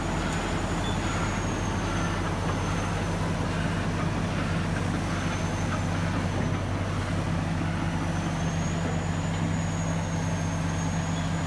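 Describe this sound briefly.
Cat D9T track-type bulldozer's diesel engine working under load as it pushes coal on a stockpile, a steady low drone that holds constant, with a faint high whine drifting slowly up and down in pitch.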